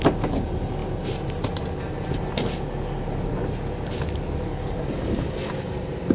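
A boat engine runs with a steady low rumble. Over it come a few sharp clicks and snips from cutting a whitelegger crab with scissors and hooking it on a jig; the loudest click comes near the end.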